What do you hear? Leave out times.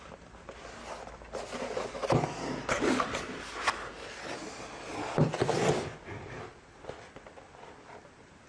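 Cardboard retail box being handled and turned over, rubbing and scraping.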